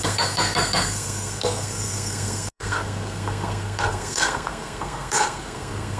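Metal spoon clinking against a metal kadai: a quick run of about five clinks about half a second in, then a few scattered knocks and scrapes as chicken pieces are stirred in water.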